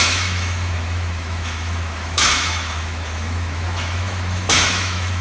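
A loaded barbell with 15 kg bumper plates dropped onto the gym floor three times, about two and a half seconds apart, each a sharp bang that rings out briefly, over a steady low hum.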